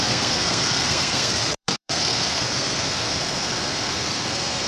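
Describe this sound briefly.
Hurricane-force wind gust with driving rain: a loud, steady rushing hiss blasting the camcorder microphone.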